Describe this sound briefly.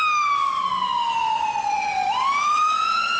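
Emergency vehicle sirens.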